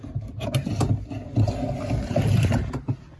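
Scraping, rustling and a few sharp knocks as a heavy extension cord is handled and pulled along.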